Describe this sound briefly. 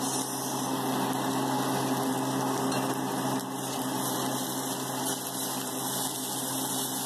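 Diced pork frying on a hot cast-iron sizzling plate, a steady sizzle as a spatula turns the meat.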